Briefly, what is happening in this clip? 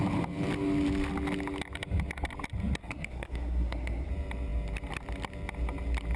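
Outboard motor running hard, pushing a flat-bottom tunnel-hull boat, with its pitch wavering, over a constant rush of water spray and splashing at the hull.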